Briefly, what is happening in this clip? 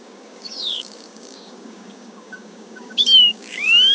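Bobolink singing, picked up from about 340 feet away through a parabolic microphone. It sings several short bursts of quick, high notes sweeping up and down.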